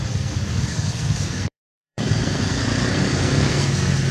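Steady road traffic noise with a motor vehicle engine running low and even. The sound drops out completely for about half a second near two seconds in.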